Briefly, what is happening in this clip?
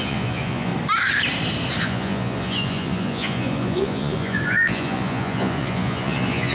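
Birds chirping against steady outdoor background noise.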